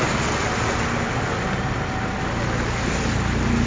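Brown floodwater rushing down a street, a steady wash of water noise. Near the end a vehicle engine grows louder as a van drives through the water.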